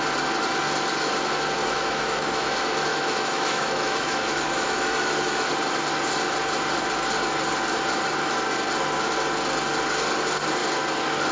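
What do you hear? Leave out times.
Film projector running with a steady mechanical whir and a low, regular pulse beneath it.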